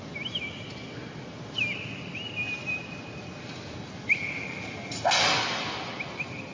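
High whistle-like tones sound several times, each starting with a quick flick in pitch and then held. About four and a half seconds in there is one loud sharp crack that rings out and dies away over about a second.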